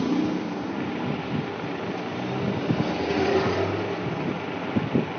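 Steady background noise with a low hum, swelling for about a second halfway through, with a few faint clicks.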